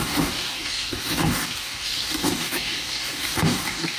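Chef's knife chopping onion on a plastic cutting board: a few irregular knocks of the blade on the board, the loudest about one and a half and three and a half seconds in, over a faint steady hiss.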